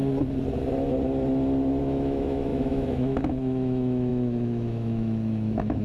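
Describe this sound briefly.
BMW S1000RR inline-four engine and exhaust heard from the rider's seat, running at low revs in slow traffic. The engine speed eases down and picks back up several times, and a few sharp clicks are heard.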